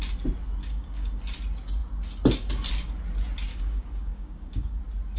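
Wooden beads of a toy abacus clacking against one another and the frame as kittens push through it. The clicks come irregularly, with the sharpest knock a little under two and a half seconds in, over a steady low hum.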